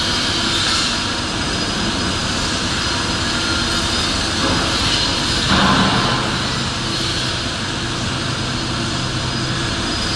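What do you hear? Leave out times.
Loud, steady rushing noise of machinery in a large steel fabrication shop, with a few short metal knocks.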